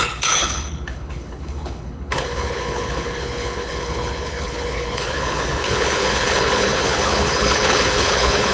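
A sharp knock and a few clicks near the start, then an electric hand mixer switches on about two seconds in and runs steadily, beating an egg, sugar and cornstarch custard base in a glass bowl. It gets a little louder about six seconds in.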